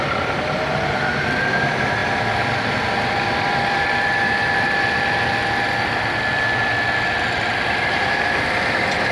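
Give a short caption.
Hardinge HLV-H-EM toolroom lathe running, its spindle drive giving a steady mechanical whine.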